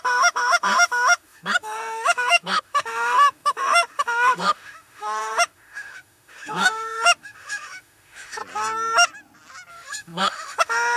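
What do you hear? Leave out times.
Canada geese honking, one call after another in quick succession.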